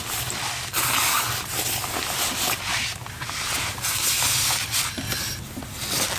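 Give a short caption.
Rustling and scraping of clothing and winter boots being pulled on and laced, over a steady low rumble.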